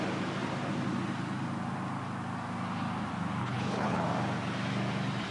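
A distant engine running steadily with a low hum that shifts up slightly about halfway through.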